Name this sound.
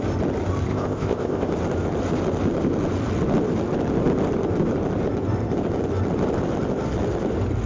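fireworks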